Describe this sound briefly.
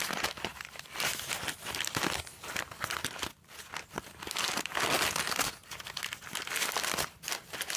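Tissue paper crinkling and tearing as an English bulldog puppy chews and rips at it, in irregular bursts.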